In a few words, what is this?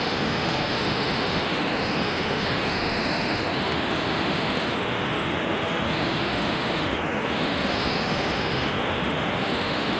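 static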